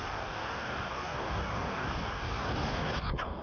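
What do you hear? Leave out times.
Riding down a water slide: water rushing and sloshing around the rider.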